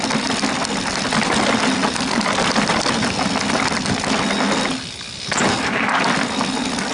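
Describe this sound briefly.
Bicycle rolling fast over a dirt and gravel forest trail: tyre noise on the dirt with constant rattling and clicking from the bike as it bounces over bumps.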